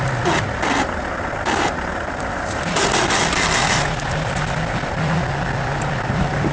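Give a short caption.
Badland 12,000 lb electric winch pulling a big log, its motor running in bursts over a steady truck engine.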